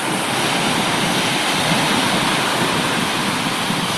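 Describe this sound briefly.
Low surf washing onto a sandy beach, a steady rush of waves, with wind buffeting the microphone.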